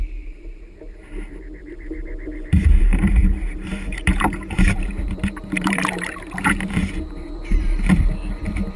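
Water splashing and sloshing around a sea kayak and its paddle, close to a camera mounted on the paddle shaft, with repeated knocks and rattles. It is quiet at first and starts suddenly about three seconds in.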